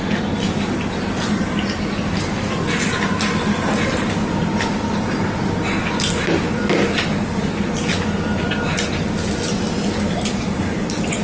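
Eating with the hands: fingers working through fried rice and fried chicken, with small wet clicks and chewing. A little past halfway come two sharp knocks close together on the crockery, the loudest sounds.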